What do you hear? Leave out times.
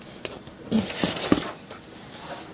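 Cardboard mailer and a vinyl record sleeve being handled as the LP is slid out of its packaging: rustling and scraping of card and paper.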